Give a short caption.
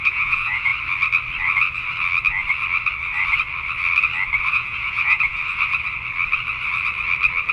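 Chorus of many Pacific tree frogs (Pacific chorus frogs) calling at once, their short croaking calls overlapping into a continuous, unbroken din.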